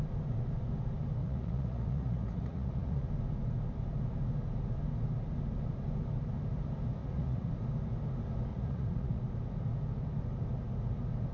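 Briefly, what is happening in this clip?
Steady low rumble of a bus heard from inside its cabin.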